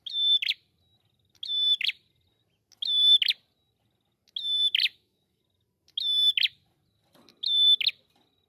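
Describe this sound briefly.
Red-headed tailorbird (prenjak kepala merah) calling.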